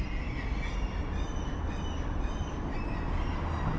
Stockholm, Crazy Seagulls
Crazy Seagulls echoing around the streets of Stockholm.